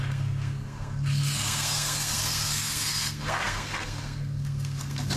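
Aerosol universal lubricant sprayed onto a motorcycle drive chain: one steady hiss lasting about two seconds, starting about a second in, over a low steady hum.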